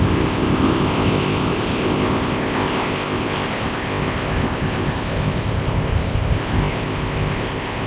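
Steady rush of sea surf washing over a rocky shore, mixed with wind.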